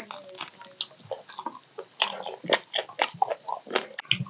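A person biting and chewing meat off a curried squirrel: many short, irregular clicks and crackles of teeth and mouth on the meat.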